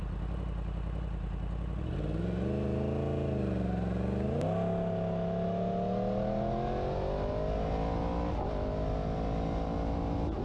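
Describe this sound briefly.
Yamaha R1 inline-four engine through a Graves aftermarket exhaust: it idles steadily.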